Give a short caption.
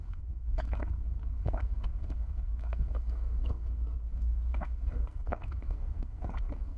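Close-miked drinking sounds from a plastic cup.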